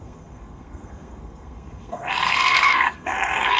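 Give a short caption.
Laughing kookaburras giving short, loud, rising calls.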